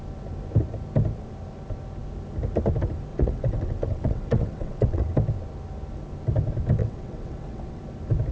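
Computer keyboard keys being pressed: irregular clicks and taps, some single and some in quick runs of several, over a steady background hum.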